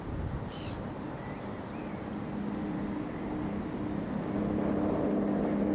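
A motor engine humming steadily over the outdoor background, growing louder from about halfway through as it comes closer.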